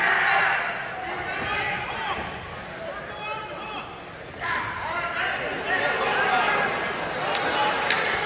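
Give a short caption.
Fight crowd shouting and talking around a boxing-style ring during a bout, with scattered thumps.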